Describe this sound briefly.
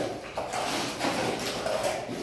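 Notched steel trowel scraping over a concrete subfloor as white flooring adhesive is spread, in irregular strokes with occasional knocks.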